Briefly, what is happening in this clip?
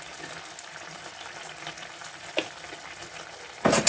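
Thick tomato-and-eggplant sauce simmering in a pan, with faint, steady bubbling and sizzling.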